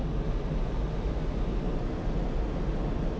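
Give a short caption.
Steady, deep rush of air flowing over a glider's canopy in unpowered flight, heard from inside the cockpit.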